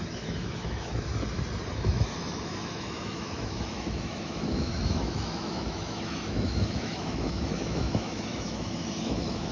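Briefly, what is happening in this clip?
Dryer-vent cleaning vacuum running steadily, a loud rushing roar with a faint steady hum, pulling lint from the vent.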